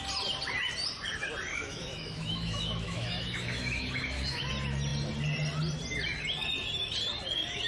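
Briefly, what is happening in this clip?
A contest chorus of white-rumped shamas (murai batu) singing at once: dense, rapid, overlapping whistles and chirps with no let-up. A low murmur sits underneath at times.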